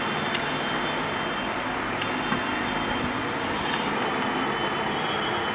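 Steady background noise with a few faint clicks as a cable plug is worked into a sewing-machine motor's foot-pedal regulator.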